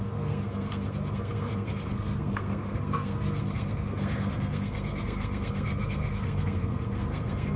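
Pink wax crayon rubbing on paper in rapid short strokes as a small area is coloured in, a fine scratchy sound over a steady low hum.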